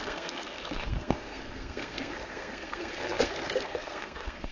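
Small waves lapping and trickling among the breakwater's rocks at the waterline, with a few light knocks and clicks.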